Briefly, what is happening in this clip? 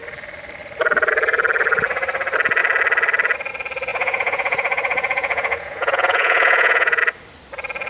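Canyon tree frogs calling in a chorus.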